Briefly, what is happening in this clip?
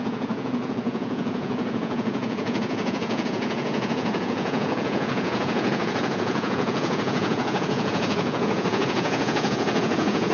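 Steam locomotive approaching under power, growing steadily louder.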